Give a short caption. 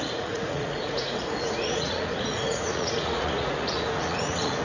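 Small birds chirping over and over, above a steady wash of water running over a stainless steel sphere water feature, with a faint steady hum.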